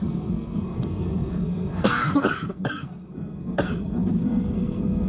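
Interior running noise of an Alstom RegioCitadis tram: a steady low rumble with a faint steady whine. A person coughs loudly about two seconds in, then twice more briefly.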